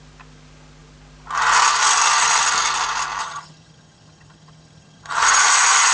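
Small battery motor and gears of a 1980 Guzzlers water-activated toy car whirring, its wheels spinning freely in the hand, after water is added to switch it on. It runs twice: for about two seconds starting about one and a half seconds in, then again from about five seconds in.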